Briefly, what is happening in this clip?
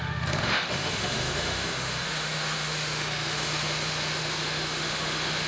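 Wood-Mizer LX150 band sawmill's engine running under load while the blade saws a board off a hardwood log.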